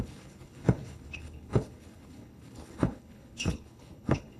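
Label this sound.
spoon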